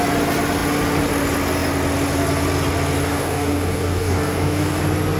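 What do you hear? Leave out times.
Caterpillar D7G bulldozer's diesel engine running steadily under load as the machine pushes earth and rock, with a high whine above the engine note.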